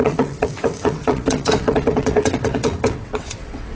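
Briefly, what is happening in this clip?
Grilled kokoreç being chopped with a cleaver on a chopping board.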